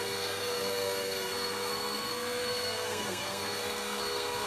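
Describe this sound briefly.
Bissell bagless upright vacuum cleaner running on carpet as it is pushed back and forth, with a steady motor whine.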